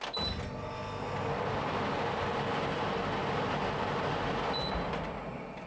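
Trotec portable air conditioner switched on: a short high beep from its control panel, then its fan starting up and running with a steady rush of air. A second beep comes near the end, after which the fan noise falls away.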